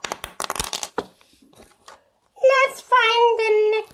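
Small clicks and rustles of hands handling plastic toys for about a second, then a child's voice making two wordless, drawn-out sung sounds, the second held steadily for nearly a second.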